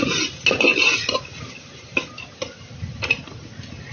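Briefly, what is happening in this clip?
A metal ladle stirs and scrapes chana dal and diced potato in an aluminium pressure cooker while it fries in a little oil, clinking against the pot.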